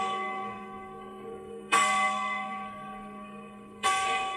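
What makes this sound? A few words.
church bell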